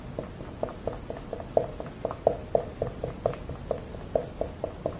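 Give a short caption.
Highlighter marker tip dabbed quickly and repeatedly onto clear slime.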